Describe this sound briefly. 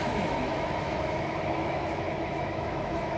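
Alstom Metropolis C830 metro train running, heard from inside the car: a steady, even running and rolling noise with no breaks.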